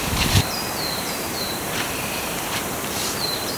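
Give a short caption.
Woodland ambience.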